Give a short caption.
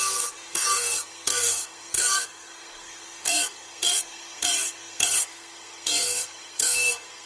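Small handheld power tool running in three spells, its motor spinning up and winding down each time.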